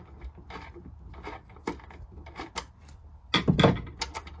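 Screwdriver working a screw on a small metal bracket in an RV power converter panel, with a run of light metallic clicks and scrapes. A louder clatter of handling comes about three and a half seconds in.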